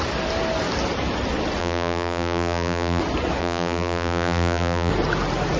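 Shallow river water rushing steadily over stones around a stationary SUV, with a low rumble joining about three and a half seconds in.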